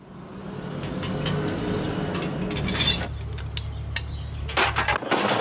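A steady low hum with faint bird chirps over it. The hum drops to a lower pitch about two and a half seconds in and stops shortly before the end, where a few sharp knocks come in.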